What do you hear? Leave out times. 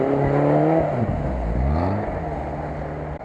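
Lada Niva's engine revving up and down repeatedly as it ploughs through deep water, with water sloshing and splashing.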